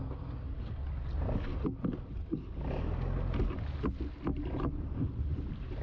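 Small fishing boat at sea with a steady low rumble underneath. Over it come scattered short knocks and splashes as a handline is hauled in and a hooked fish thrashes at the surface beside the hull.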